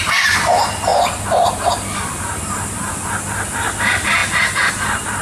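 Laughing kookaburras calling: a loud run of rapid chuckling notes in the first two seconds, then a fainter run about four to five seconds in.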